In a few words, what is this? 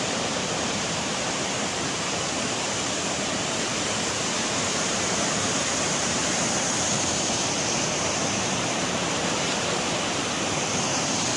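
weir water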